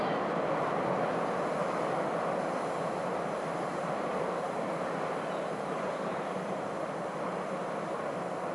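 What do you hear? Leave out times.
Bucharest Metro Line M1 train running through a tunnel, heard inside the carriage as a loud, steady rumble and rush of wheels on rails.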